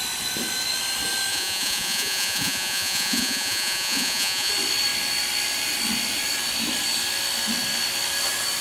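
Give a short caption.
Electric horse clippers running with a steady high whine while trimming the hair on a horse's head.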